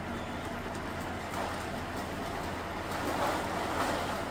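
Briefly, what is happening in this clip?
Rear-loader garbage compactor truck's diesel engine idling steadily.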